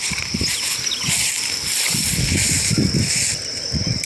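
Light clicks and rustles of lures and tackle being handled in an open plastic tackle box, over low wind rumble and a thin, steady high insect tone.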